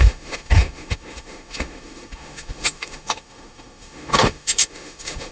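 A few light clicks and knocks of metal parts and tools being handled: an electric scooter wheel and its brake disc being set in place, with a ratchet wrench picked up. The loudest knock comes about four and a half seconds in.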